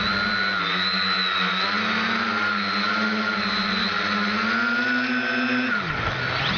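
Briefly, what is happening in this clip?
SK450KK2 quadcopter's four brushless motors and propellers buzzing in flight, heard from a camera mounted on the quad. The whine wavers up and down with the throttle, and a few times it drops sharply and climbs back again.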